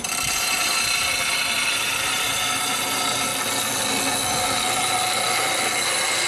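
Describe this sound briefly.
A steel bowl gouge is held against the wheel of a slow-speed Rikon bench grinder (1725 rpm, half horsepower), making a steady grinding hiss over the motor's hum as its bevel is ground.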